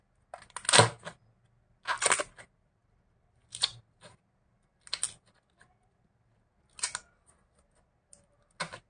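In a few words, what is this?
slime bottle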